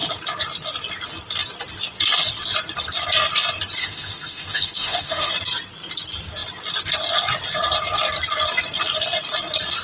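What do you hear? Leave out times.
Thin stream of tap water running onto a wire birdcage and splashing and dripping into a stainless steel sink.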